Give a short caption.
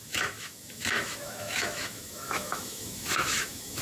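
Knife chopping onion on a plastic cutting board.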